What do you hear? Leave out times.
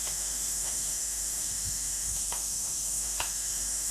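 Steady high-pitched hiss of recording noise, with a few faint short clicks scattered through it.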